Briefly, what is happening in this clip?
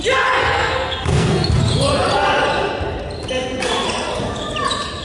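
Volleyballs being struck and bouncing on a hardwood gym floor, sharp smacks echoing in a large hall, with players' voices calling out between them.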